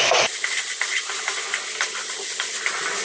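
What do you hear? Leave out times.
Chopped onions and tomatoes sizzling in hot oil in a steel kadai, with a steady hiss, while a wooden spatula scrapes and taps against the pan in short clicks as it is stirred.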